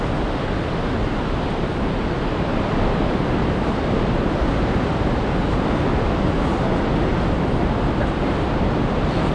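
Ocean surf: a steady, even rush of breaking waves.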